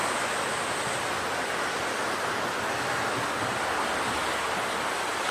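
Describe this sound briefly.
Sea surf washing against a concrete tetrapod breakwater.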